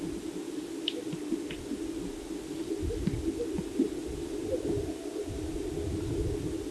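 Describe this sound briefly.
Greater sage-grouse lek: the coos and air-sac pops of many displaying males, heard from a distance, blend into a steady low chorus, with wind rumbling on the microphone.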